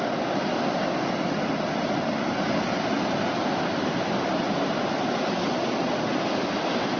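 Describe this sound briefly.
Ocean surf.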